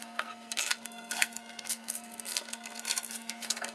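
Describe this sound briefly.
Blue packing tape being peeled off a printer's plastic housing: a quick run of crackling rips and ticks.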